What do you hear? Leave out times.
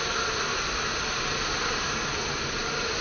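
Steady rush of wind and aircraft engine noise in a jump plane's cabin with the side door open, an even roar with a constant engine hum underneath.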